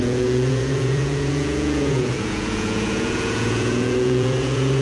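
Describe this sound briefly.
2010 Infiniti G37's 3.7-litre V6, breathing through a cold air intake and catless exhaust, making a full-throttle pull on a chassis dyno after ignition timing was added.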